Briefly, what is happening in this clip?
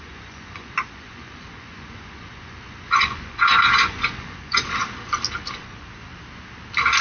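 Small hard objects clicking and clinking as they are rummaged through by hand: a couple of single light clicks early.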